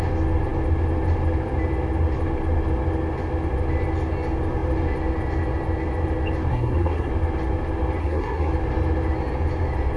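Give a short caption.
Pellenc Optimum 890 grape harvester heard from inside its cab: the engine and machinery run with a steady drone.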